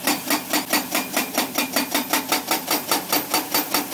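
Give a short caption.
CMB CM 550 TP hydraulic breaker on a CAT 345 excavator hammering in rapid, evenly spaced blows.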